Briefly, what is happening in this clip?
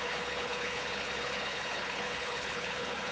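Farm tractor engine running steadily under load as it pulls a soil-working implement across a field, growing slowly fainter as it moves away.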